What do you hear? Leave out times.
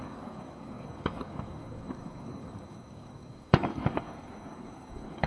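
Aerial fireworks shells bursting.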